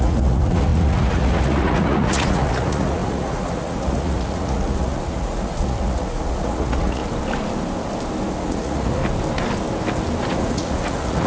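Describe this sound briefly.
Steady rain falling.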